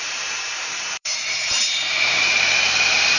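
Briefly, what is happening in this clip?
Benchtop table saw running and cutting OSB board, a steady high whine over the noise of the cut, the pitch sagging and recovering as the blade works through the board.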